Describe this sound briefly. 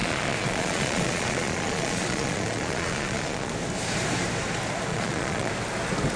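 Steady downpour of rain and hail on pavement.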